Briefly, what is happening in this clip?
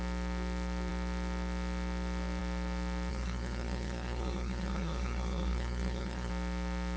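Loud, steady electrical mains hum and buzz in the sound system, a low drone with a stack of overtones that does not change.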